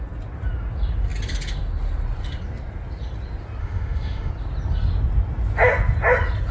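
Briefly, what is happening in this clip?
Garden birds at a suet feeder: short high chirps scattered throughout.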